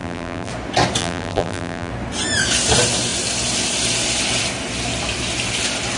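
A couple of sharp knocks, then a tap is turned on and water runs steadily into a sink.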